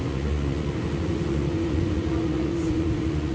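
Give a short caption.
Interior sound of a LiAZ-6213.65 articulated city bus under way.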